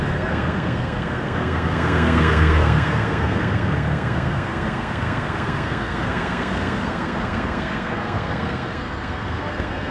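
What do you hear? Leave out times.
Street traffic noise.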